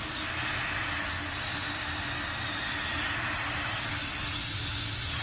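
Water jets from a PVC pipe rig spraying and splashing onto a soaked Persian rug: a steady, loud rushing hiss over a steady low machine hum.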